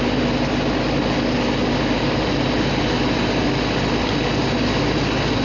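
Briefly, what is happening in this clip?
Omi Railway 820 series 'akaden' electric train, a resistance-controlled ex-Seibu two-car set, running along the track and moving away, heard as a steady rumbling wash of noise.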